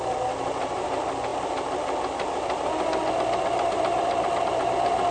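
White 1735 electric sewing machine running at a steady speed while sewing a reinforced zigzag (L) stitch at a wide stitch width: a steady motor whine with the fast ticking of the needle mechanism. It stops at the end.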